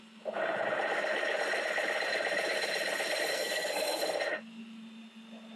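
Benchtop drill press running, its bit grinding through the wet glass wall of a jar: a loud, harsh grinding from about half a second in that stops abruptly about four and a half seconds in, leaving only the steady hum of the motor as the bit breaks through.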